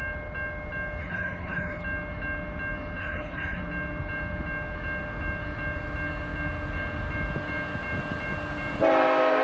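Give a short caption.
Air horn of a CN freight train led by two GE ET44AC locomotives, sounding the grade-crossing signal: two long blasts, a short one and a final long one held as the locomotives reach the crossing.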